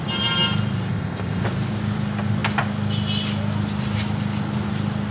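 Steady low mechanical hum like an idling engine, with a sharp light clink a little under two and a half seconds in.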